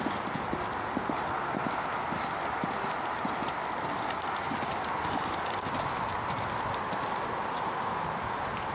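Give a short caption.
Hoofbeats of a horse cantering on sand arena footing.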